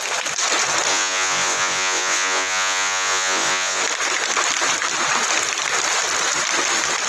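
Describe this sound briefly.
Heavy rain pouring onto a lake's surface and the paved shore, a steady, even hiss.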